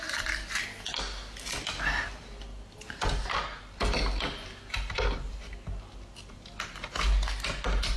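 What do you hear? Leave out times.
Raw oysters being shucked with an oyster knife: the blade working into the hinge makes an irregular run of sharp clicks, cracks and scrapes of shell.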